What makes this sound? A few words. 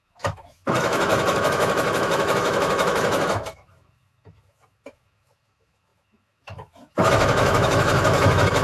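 sewing machine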